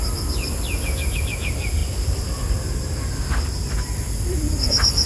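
Forest ambience at dusk: a steady high-pitched drone of insects, with a bird giving a quick run of about eight short, downward-sliding notes between half a second and two seconds in.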